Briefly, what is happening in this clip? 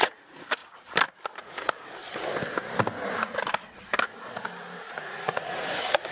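Skateboard rolling on concrete, the wheels giving a steady rumble broken by a string of sharp clacks and smacks as the board is popped, hits and lands.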